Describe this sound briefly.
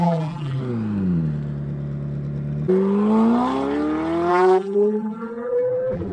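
McLaren 720S twin-turbo V8 through a non-valved titanium F1 exhaust with catless downpipes. The engine note falls and settles for a moment.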